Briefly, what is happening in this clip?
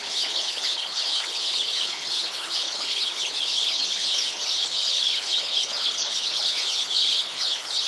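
A steady, dense chorus of high-pitched chirping and rapid trilling from many small animals in the surroundings.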